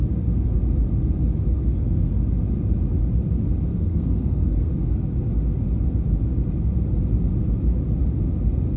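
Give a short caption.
Airbus A321neo cabin noise on final approach with flaps extended: the steady rumble of its engines and the airflow, heard inside the cabin.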